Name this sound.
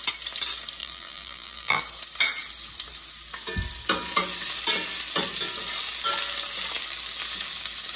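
frying food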